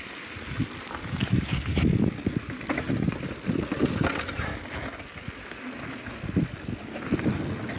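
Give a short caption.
Downhill mountain bike rolling fast over a rough gravel trail: a continuous crunch of tyres and rattle of the bike over bumps, with wind buffeting the microphone.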